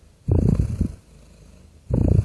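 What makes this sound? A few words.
cat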